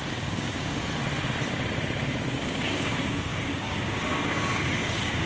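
A steady low rumble of outdoor background noise with no distinct events.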